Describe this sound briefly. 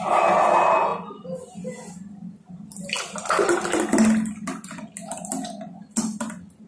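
A glass knocked down onto a stone counter.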